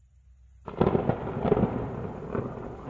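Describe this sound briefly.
Steady high-pitched insect chirring over a low steady hum, with a few faint ticks.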